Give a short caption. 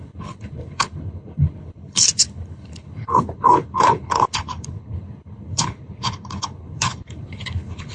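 Metal tweezers and a spudger clicking and scraping against an iPad Mini 4's frame and internal parts as the speaker connectors and antenna cables are pried loose. Scattered sharp clicks and taps.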